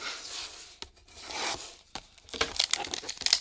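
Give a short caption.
Trading card pack wrapper being crinkled and torn open by hand.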